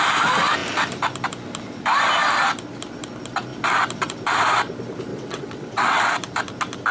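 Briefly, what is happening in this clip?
Grundig Traveller VII pocket shortwave radio's small speaker hissing with static that cuts out and comes back in abruptly many times, as the radio runs in scan mode.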